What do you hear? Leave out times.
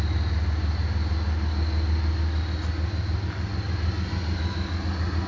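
Diesel freight locomotives approaching, their low engine drone growing steadily louder as they come closer.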